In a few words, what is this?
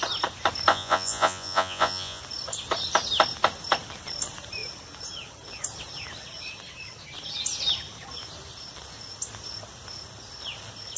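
woodpecker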